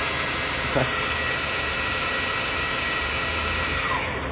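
Star SA-12/16 Swiss-type CNC lathe running with its spindles turning: a steady high whine over a hiss. A short falling sweep comes about a second in, and the high whine and hiss drop away near the end.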